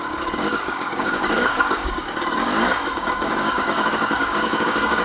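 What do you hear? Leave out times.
2007 KTM 250 XC-W's single-cylinder two-stroke engine running under changing throttle, its pitch rising and falling.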